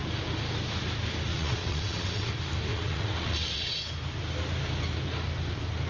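Loaded coal hopper cars of a freight train rolling past with a steady low rumble and wheel noise, with a brief high screech about three and a half seconds in.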